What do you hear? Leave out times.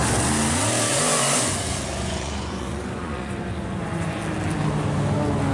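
Several dirt-track race car engines running at low speed as the cars roll past on a slow parade lap, their overlapping notes rising and falling in pitch as they blip the throttle.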